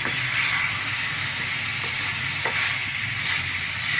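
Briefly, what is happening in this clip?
Chicken and onion masala sizzling as it fries in a pan while a wooden spatula stirs it. The hiss swells and eases with the stirring, and a few light knocks of the spatula on the pan are heard.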